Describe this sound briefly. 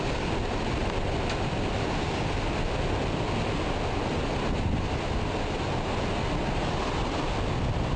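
Hurricane wind roaring without a break and buffeting the microphone: a loud, dense rush strongest in the low end.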